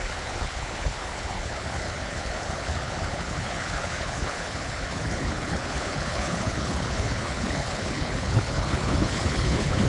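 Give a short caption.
Surf washing onto a rocky shore, with wind gusting on the microphone.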